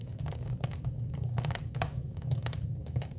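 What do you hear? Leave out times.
Hinoki cypress wood burning in a fire, crackling with frequent sharp snaps and pops over a steady low hum.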